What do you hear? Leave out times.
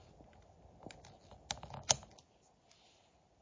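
Small LEGO Technic plastic parts clicking and scraping as they are handled and small tyred wheels are pressed onto the beam's pins.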